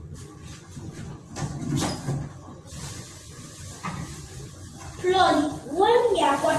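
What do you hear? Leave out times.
A kitchen knife taps now and then on a wooden cutting board as onions are chopped.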